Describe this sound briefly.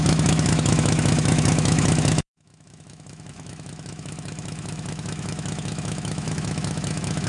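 1966 Harley-Davidson Panshovel's V-twin engine running steadily.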